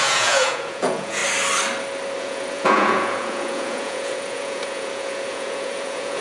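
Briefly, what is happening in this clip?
Cincinnati Milacron Arrow 500 CNC vertical machining center working its automatic tool changer.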